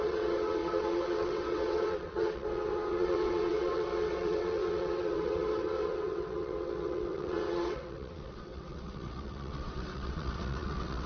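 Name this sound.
steam locomotive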